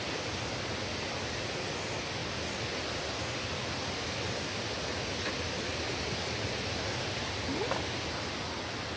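Steady rush of falling water from a nearby waterfall, an even hiss that holds without a break.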